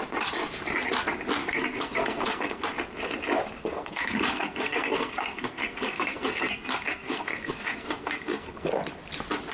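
Close-miked chewing of a mouthful of cabbage kimchi: many quick, irregular wet crunches that stop about a second before the end.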